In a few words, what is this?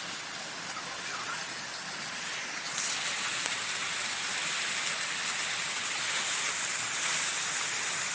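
waterfall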